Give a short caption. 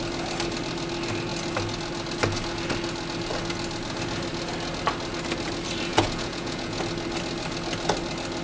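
Screws being undone from a CRT monitor's plastic back case with a hand screwdriver.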